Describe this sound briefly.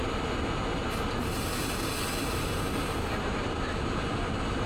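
R32 subway car running along the track underground, a steady loud rumble of wheels and running gear. Two brief high-pitched bursts come through.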